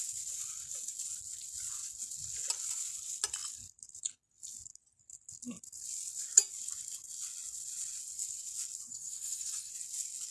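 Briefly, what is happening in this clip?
Close-up eating sounds: a plastic-gloved hand picking and flaking a large cooked tilapia on a plate, and chewing, heard as scattered small clicks and crackles over a steady hiss.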